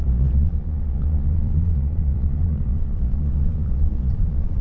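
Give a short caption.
Steady low rumble of a car driving at road speed, heard from inside the cabin.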